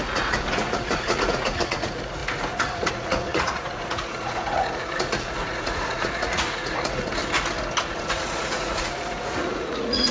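Chamberlain RJO20 jackshaft garage door opener running as it raises the door, a steady motor hum with many small irregular clicks and rattles.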